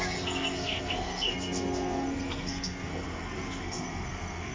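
Small birds chirping: a quick run of short, high chirps in the first two seconds or so, then a few scattered ones, over a low steady background rumble.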